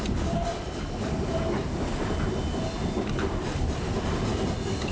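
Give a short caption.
Running noise inside a moving Budapest HÉV suburban train carriage: a steady low rumble with clicks and rattle from the wheels over the track.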